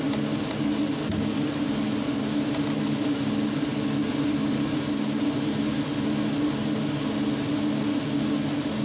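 A steady mechanical hum holds throughout, with a single sharp click about a second in and two faint ticks near the end.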